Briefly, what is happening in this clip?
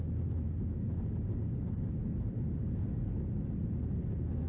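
Boeing 737-800's CFM56-7B turbofan engines at takeoff power, heard inside the cabin over the wing through the takeoff roll, liftoff and initial climb: a loud, steady noise of engines and rushing air, heaviest in the low end, with no marked change in level.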